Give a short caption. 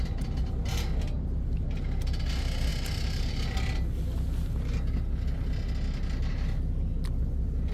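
A fishing boat's engine running steadily with a low hum, with a hiss that comes and goes over it.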